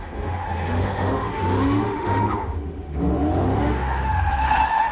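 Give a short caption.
A car doing donuts: its engine revs up again and again while the tyres squeal steadily as they spin and slide.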